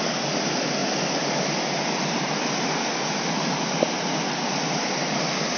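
Steady outdoor wash of noise from flowing river water and light rain, with one small sharp click about three and a half seconds in.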